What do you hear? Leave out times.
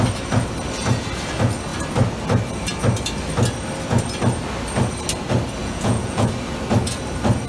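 Amada Vipros 357 Queen CNC turret punch press running.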